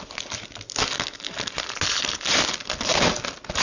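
Clear plastic wrapper of a Panini Court Kings trading-card pack crinkling as hands handle it and pull it open, in several bursts that grow louder in the second half.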